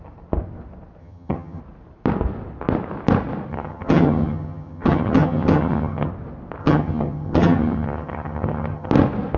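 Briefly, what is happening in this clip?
Aerial firework shells bursting in quick succession, a long run of sharp, echoing bangs.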